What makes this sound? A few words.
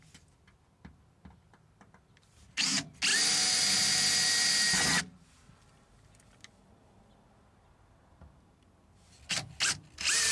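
cordless drill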